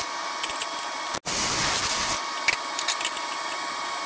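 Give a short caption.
MIG welder laying short welds on steel.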